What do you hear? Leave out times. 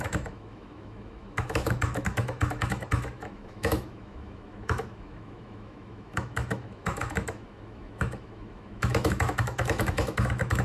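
Typing on a mechanical Apple keyboard: fast, irregular runs of key clicks broken by short pauses, over a steady low hum.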